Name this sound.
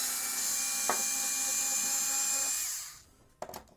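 electric screwdriver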